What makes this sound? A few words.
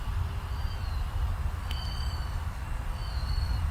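bird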